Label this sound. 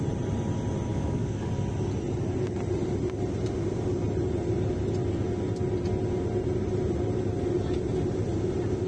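airplane engine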